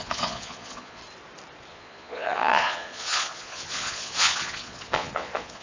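A metal lid lifter hooking the handle of a cast-iron Dutch oven lid and lifting the lid off, with scattered clinks and scrapes of metal on cast iron.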